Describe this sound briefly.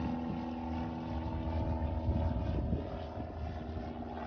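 Single-engine high-wing propeller plane flying past.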